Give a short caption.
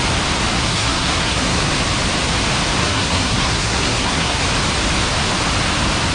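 Fergusson Falls, a waterfall in heavy flow, rushing loudly and steadily as falling water pounds onto rocks.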